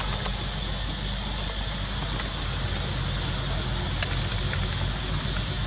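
Forest ambience: a steady high insect drone over a low rumble, with a quick run of small clicks in the first half-second and one more click a little before the end.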